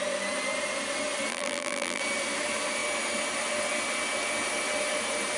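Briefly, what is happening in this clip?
Electric stand mixer whipping aquafaba with cream of tartar: the motor spins up quickly at high speed, runs steadily.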